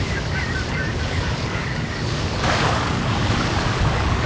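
Wind buffeting the microphone with a steady low rumble. Small wavering bird chirps come through faintly for the first couple of seconds, and there is a short rush of noise a little past halfway.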